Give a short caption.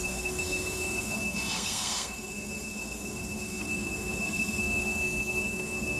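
Freight cars of a manifest train rolling past with a steady rumble of wheels on rail.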